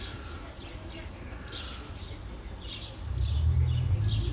Tallinn, Oismae - saturday morning ambience
saturday morning soundscape in front of a building block in oismae, tallinn.